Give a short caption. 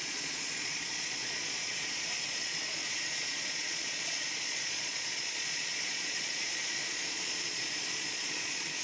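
Trolley band sawmill cutting lengthwise through a log: a steady, high-pitched hissing whine of the blade in the wood, with the mill's motor running underneath.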